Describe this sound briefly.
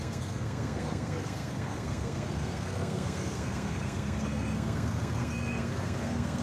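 Busy street traffic: motorcycles, cars and jeepneys running and passing close by.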